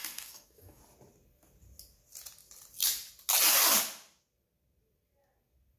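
Brown packing tape being pulled off its roll and pressed onto a cardboard box, in short rasping pulls, the longest and loudest about three and a half seconds in.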